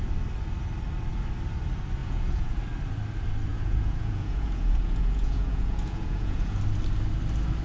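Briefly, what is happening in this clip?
Volvo MCV Evora single-deck bus heard from inside the passenger cabin while driving: a steady low engine drone with a whine that rises and falls several times.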